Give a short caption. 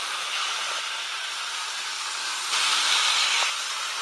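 Model railway train running on the track.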